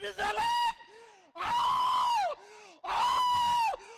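A man screaming into a handheld microphone: after a couple of short rising cries, three long, very loud, high-pitched screams, each held level and then dropping in pitch as it breaks off.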